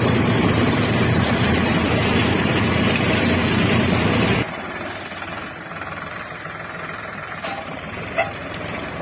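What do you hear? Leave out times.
Solis Yanmar 4WD tractor's diesel engine running steadily under load while pulling a three-bottom reversible plough, heard close from the driver's seat.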